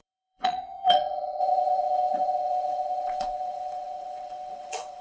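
Two-tone ding-dong doorbell chime: a higher tone then a lower one about half a second later, both ringing on and slowly fading. A few faint clicks follow, the sharpest near the end.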